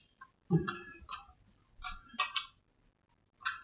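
A few faint, irregular metallic clicks and taps as the bar nuts on a Stihl MS270 chainsaw's side cover are tightened by hand with a wrench.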